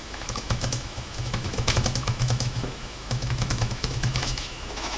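Typing on a computer keyboard: runs of quick keystrokes with short pauses between words, over a low steady hum.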